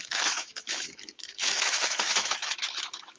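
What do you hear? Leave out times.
Plastic zipper bag crinkling and rustling in irregular bursts as it is handled and opened and seasoned chicken wings are tipped out of it.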